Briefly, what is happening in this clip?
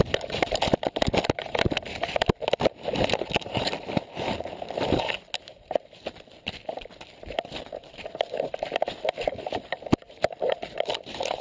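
Dense rustling and crunching of a dog running through dry leaves and brush, heard close up from a camera strapped to the dog, with constant knocking and jostling.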